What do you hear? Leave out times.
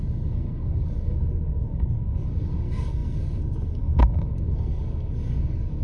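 Steady low rumble of a car driving on a snow-covered road, heard from inside the cabin.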